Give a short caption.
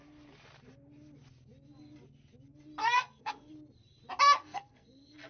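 Chickens clucking: a string of loud, short, high calls, about sixteen in all.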